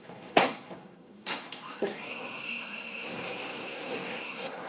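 Handheld electric mixer beating butter, sugar and eggs in a mixing bowl: two knocks, then the motor spins up with a rising whine about two seconds in, runs at a steady pitch, and cuts off shortly before the end.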